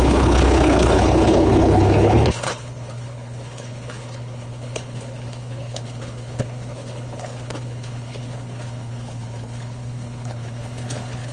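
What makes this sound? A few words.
engine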